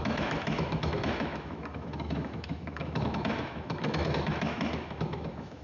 Planetarium-Eise Eisingastraat, Franeker, Nederland - planetarium-the works
Franeker is a very old town that used to have a planetarium. Eise Elsinga was a son of a poor wool woolcomber. Although he was very intelligent, he was not aloud to go to nschool: he had to work. In his free hours he studied mathematics and astronomics. At the age of 15 he published a 650 pages book on mathematics and in 1774-1781 he build a planetarium in his living roomn. It is a wonderfull constructuion of our solar system and very very accurate for many centuries by now.
This is the sound of the heart of the mechanism. The clockwork
Fryslân, Nederland, 26 October 2015, 16:59